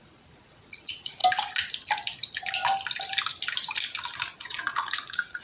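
Thick cooked strawberry syrup poured through a wire-mesh sieve into a glass bowl: wet splashing and dripping that starts about half a second in and stops near the end.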